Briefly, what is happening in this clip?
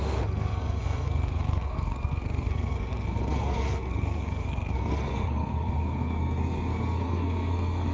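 Wood-Mizer LT35HD sawmill's engine running steadily, with a steady whine above its hum.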